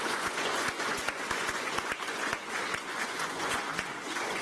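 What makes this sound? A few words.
applause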